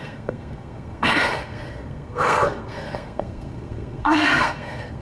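A woman's forceful breaths out from exertion during push-ups, four sharp, noisy puffs spaced a second or two apart.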